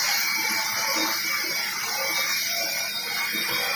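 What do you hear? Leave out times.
Multirotor drone hovering, its propellers and motors giving a steady whirring hiss with faint low tones that shift slightly as it moves.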